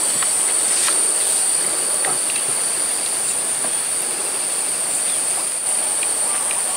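Insects singing in a steady, high-pitched drone, with a few faint ticks scattered through it.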